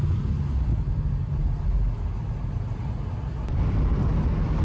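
Steady low rumble of a car being driven, heard from inside the cabin: engine and tyre noise.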